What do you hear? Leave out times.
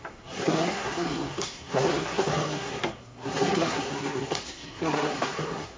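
Delta 10-inch compound miter saw being worked by hand.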